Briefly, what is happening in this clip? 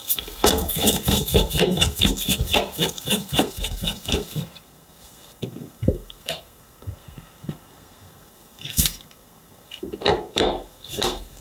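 A screwdriver bit turning rusted slotted screws out of a cast-iron bread slicer frame: scraping and creaking as the screws give, with quick runs of clicks in two longer stretches and scattered single clicks between them.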